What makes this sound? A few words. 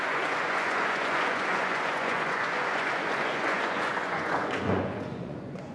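audience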